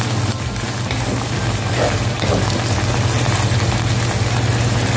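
Chicken gizzards and liver sizzling and simmering in a thin liquid in a nonstick wok while a wooden spatula stirs and scrapes the pan a few times. A steady low hum runs underneath.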